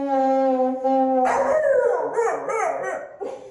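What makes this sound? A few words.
saxophone, dog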